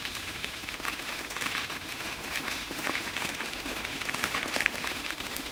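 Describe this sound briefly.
Rental 29er mountain bike rolling along a dirt forest trail: tyres crackling over grit and dry leaves, with frequent sharp clicks and rattles from the bike over bumps.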